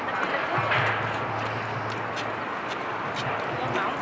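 Outdoor city ambience on a riverside walkway: a steady wash of background noise. A low, steady hum comes in about a second in and fades out near the end, with scattered light ticks over it.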